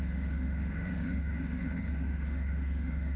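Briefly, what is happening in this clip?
Motorcycle riding at steady highway speed: the engine runs evenly with a steady low rumble, mixed with wind rush on the low-mounted microphone.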